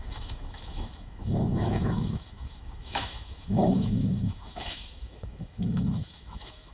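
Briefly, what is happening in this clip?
White Swiss Shepherd dogs vocalising in three short, low bouts while they play with a long branch. Two sharp clicks fall between the bouts.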